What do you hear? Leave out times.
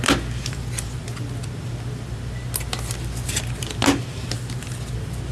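Irregular sharp clicks and taps from handling trading cards and their packaging, a dozen or so louder ones scattered through, over a faint steady low hum.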